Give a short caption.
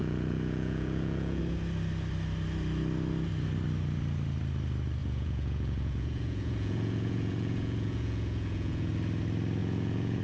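Harley-Davidson Road King's Twin Cam 88 V-twin running under way.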